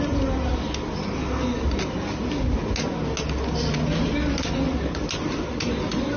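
Utility-knife blade scraping a solder joint and copper pad on a circuit board: a dozen or so sharp, irregular scratchy clicks. The joint has gone dry and arced, and is being scraped clean so it will take fresh solder and not go dry again.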